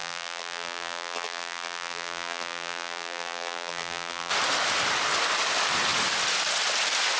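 Steady rushing, hiss-like ambient noise with no distinct events. It dips just after the start and swells back within about a second.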